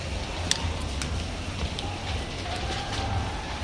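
Footsteps on stone paving, with a few sharp clicks about a second in, over a low, steady rumble on the handheld microphone.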